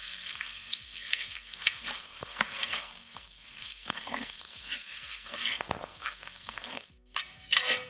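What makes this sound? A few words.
frying onions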